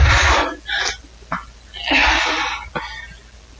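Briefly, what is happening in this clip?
A woman's heavy breathing during a dumbbell deadlift and lunge set.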